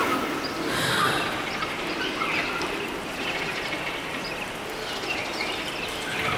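Night-forest ambience: a soft, even hiss with scattered short bird chirps.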